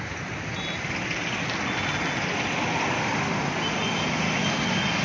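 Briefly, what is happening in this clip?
Steady city road traffic, engines and tyres swelling as vehicles pass, with several short horn toots scattered through.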